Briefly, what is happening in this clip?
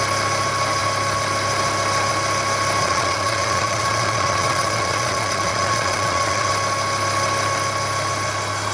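Vertical milling machine running a fine-pitch roughing end mill through metal, a steady machining drone with a low hum.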